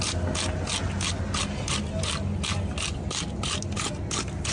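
Quick, rhythmic rasping strokes of a hand scraper stripping the scales off a large catla carp, about four strokes a second.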